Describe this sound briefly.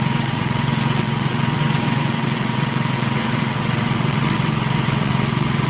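Small-engine-driven impact mill running steadily at speed, crushing hard-rock ore as it is fed into the hopper: a loud, even engine drone with a thin steady whine above it and a rushing hiss of rock being milled.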